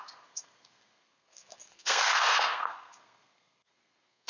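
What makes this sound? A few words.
handgun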